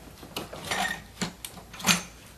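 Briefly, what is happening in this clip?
Irregular clicks, taps and knocks of a plastic intake manifold being set back in place and handled by gloved hands.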